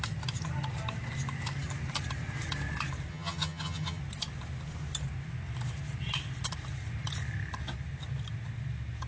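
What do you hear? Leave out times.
Small metallic clicks and ticks of a screwdriver and screws as the ignition coil's two mounting screws are driven back into a chainsaw's crankcase, over a steady low hum.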